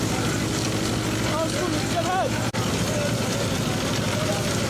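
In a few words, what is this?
concrete mixer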